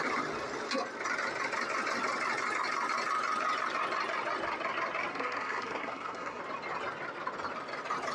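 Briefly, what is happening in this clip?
Tractor diesel engine running hard under heavy load, straining to pull a heavily loaded trolley that is close to getting stuck.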